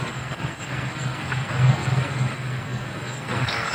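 An engine running with a steady low hum, which cuts off near the end.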